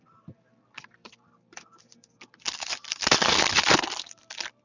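A foil trading-card pack being torn open by hand: a few light clicks of cards being handled, then about two seconds of loud crinkling and tearing of the foil wrapper just past the middle.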